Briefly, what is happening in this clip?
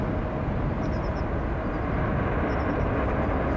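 Jet airliner passing.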